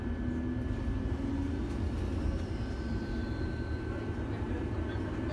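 Tram interior noise on the move: a steady low rumble of the running gear, with a faint, thin high tone throughout and a low hum that rises slightly in pitch about half a second in.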